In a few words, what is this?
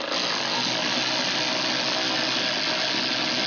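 electric ratchet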